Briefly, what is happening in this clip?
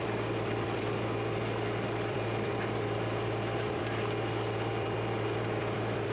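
Case IH 9150 four-wheel-drive tractor's diesel engine running steadily under load as it pulls a 13-shank Glencoe Soil Saver chisel plow through the soil.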